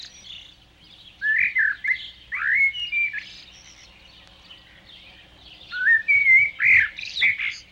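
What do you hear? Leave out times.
Songbird singing in three short phrases of quick, gliding whistled notes.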